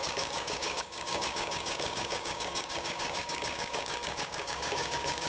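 Circa-1923 Brunner belt-driven air compressor running, driven by flat belt from a Westinghouse electric motor: a rapid, even clatter of the pump strokes over a steady tone.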